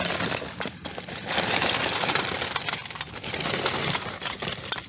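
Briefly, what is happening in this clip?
Charcoal briquettes poured from a paper bag into a square stainless-steel chimney starter, clattering against the metal box and against each other in a dense, uneven rattle.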